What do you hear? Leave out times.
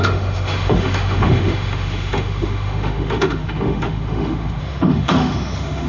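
Diesel engine of a Caterpillar 930 wheel loader running steadily.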